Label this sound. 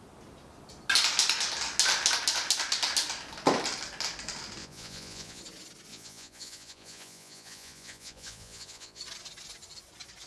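spray can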